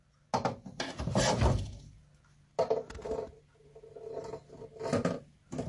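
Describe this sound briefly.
Plastic reacher-grabber tool clicking and knocking as it grips and drags a Presto box across the wooden shelf of a hidden cabinet compartment. A run of clicks and knocks.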